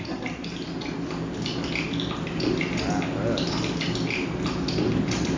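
Water running and splashing, with irregular crackles and gurgles over a steady rushing hiss.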